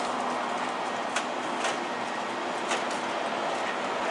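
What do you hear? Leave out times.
Snack packets being loaded into a vending machine's spiral rows: a few sharp light clicks and crinkles of plastic wrappers, over a steady background hum.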